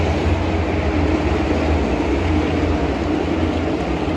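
A field of NASCAR Cup Series stock cars racing past, their V8 engines blending into a steady, loud rumble.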